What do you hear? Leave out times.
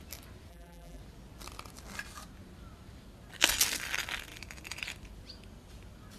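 Crisp breadcrumb-coated fried corn dogs being handled and set down on a plate, their crunchy crust rustling and crackling in four short bursts, with small clicks between.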